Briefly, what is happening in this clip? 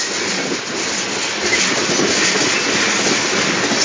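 Tank cars of a slow-moving freight train rolling past, steel wheels on the rails, with short high squeals here and there.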